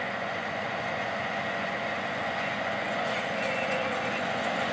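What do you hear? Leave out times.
John Deere 9520RX track tractor pulling a 36-row John Deere DB90 corn planter.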